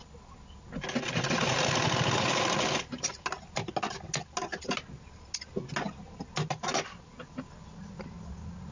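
Sewing machine running for about two seconds, stitching with a fast, even rattle, then a run of sharp snips from large tailor's scissors trimming the fabric.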